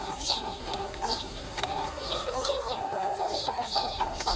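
Chickens clucking in a busy chatter of short calls, mixed with many quick high chirps.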